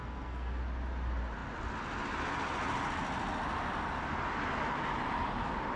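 Road traffic going past: a steady hiss of tyres and engines that grows louder about one and a half seconds in.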